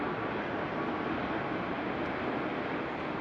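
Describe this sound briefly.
Jet engine noise of a Boeing 787 airliner rolling along the runway after landing: a steady, loud rushing with a faint high whine that slowly fades.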